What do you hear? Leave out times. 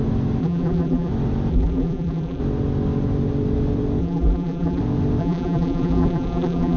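Ford Fiesta ST's 1.5-litre turbocharged three-cylinder engine pulling hard at high autobahn speed, heard inside the cabin over steady wind and tyre noise.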